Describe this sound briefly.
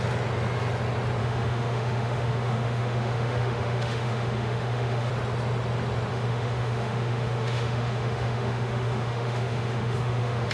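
A steady low hum throughout.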